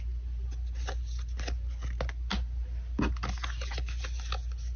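A stack of die-cut stickers being shuffled and handled, their edges rustling and clicking against one another, with two sharper clicks a little past halfway. A steady low hum runs underneath.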